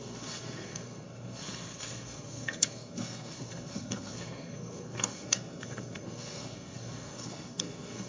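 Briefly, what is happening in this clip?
Scattered metal clicks and clanks of a woodturning lathe chuck being handled and tightened with its T-handle chuck key.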